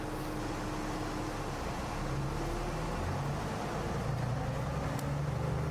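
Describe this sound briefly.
Alexander Dennis Enviro 500 double-decker bus's diesel engine and drivetrain, heard from the lower deck while driving in town. A steady low drone with road noise, and whining tones that rise and fall as the bus speeds up and eases off.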